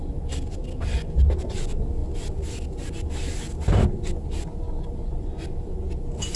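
Handling noises of a plastic margarine tub on a kitchen counter: light clicks and rubbing as it is opened and handled, with one sharp knock about four seconds in.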